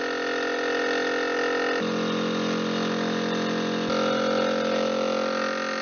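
Milling machine running with its face-milling cutter over a steel bar in the vise: a steady machine sound of several tones that shifts in pitch about two and four seconds in, then cuts off suddenly about six seconds in, followed by a few faint clicks.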